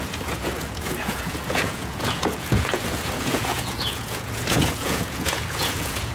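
Plastic wrapping crinkling and a cardboard box rustling and knocking as plastic-wrapped rollator walker parts are pulled out of it, with irregular sharp clicks and scrapes. A bird chirps once about halfway through.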